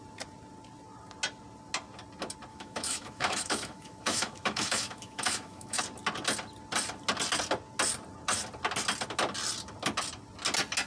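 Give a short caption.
Hand ratchet wrench clicking in short, quick runs with brief pauses between, as fasteners are worked loose.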